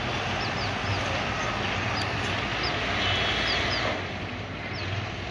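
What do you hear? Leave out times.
Street traffic noise heard from above, a steady low hum with passing vehicles such as motorbikes.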